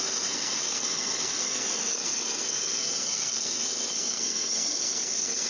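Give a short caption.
Particleboard production line machinery running: a loud, steady industrial drone with a strong high hiss and several constant hum tones underneath, unchanging throughout.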